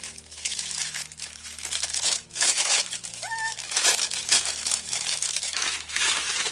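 White packing paper crinkling and rustling as hands pull it apart to unwrap a parcel. The rustles come in an irregular string, with a short vocal sound about three and a half seconds in.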